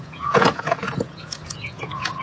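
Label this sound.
cordless drill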